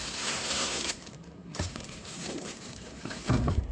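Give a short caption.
Plastic shopping bags rustling and crinkling as bananas are pulled out and laid in a plastic bowl.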